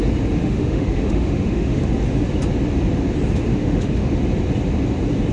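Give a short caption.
Airliner cabin noise in flight: the steady low rumble of the jet engines and the air rushing past the fuselage, heard inside the passenger cabin, even and unchanging throughout.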